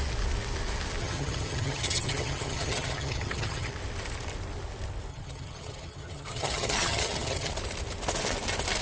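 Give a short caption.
Bicycle ride on a trail: wind rumbling on the camera microphone over the tyres' rolling crunch.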